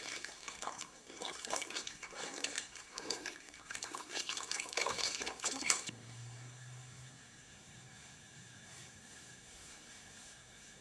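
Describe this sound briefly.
Chicken broth poured from a carton into a pot of hot sauce.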